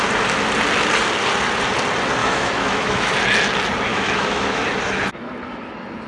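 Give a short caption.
NASCAR Cup stock cars' V8 engines running in a long line at low speed close by, a loud dense drone.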